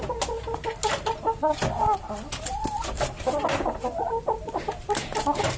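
Chickens clucking, a steady run of short, low clucks, with a sharp tap a little past the middle that is the loudest sound.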